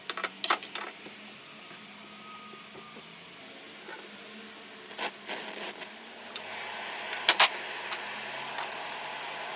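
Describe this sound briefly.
Handheld butane torch burning with a steady hiss while heating an old iron clamp held in locking pliers.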